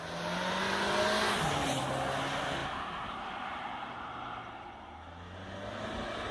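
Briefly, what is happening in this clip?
2019 Jetta GLI's turbocharged 2.0-litre four-cylinder, with a CTS Turbo catted downpipe and stock exhaust, accelerating hard at full throttle.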